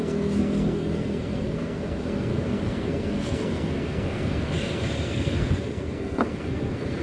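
Steady low engine rumble from a car manoeuvring slowly and passing close by, with a large bus standing with its engine running next to it.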